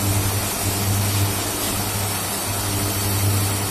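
Onion, tomato and spice mixture sizzling in oil in a frying pan, a steady hiss, over a low hum that swells and fades.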